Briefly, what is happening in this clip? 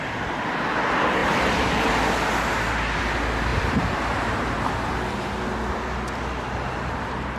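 Roadside traffic.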